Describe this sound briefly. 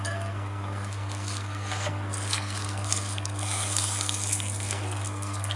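Chopped onion, wet from its soaking water, being scooped out of a glass bowl and dropped into mashed avocado: short wet rustles and drips with a few light clicks.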